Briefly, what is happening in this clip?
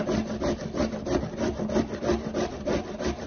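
A carrot being grated by hand on a stainless steel box grater.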